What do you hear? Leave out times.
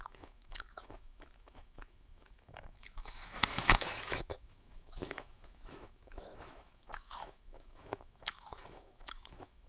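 Crisp raw apple eaten close to a clip-on microphone.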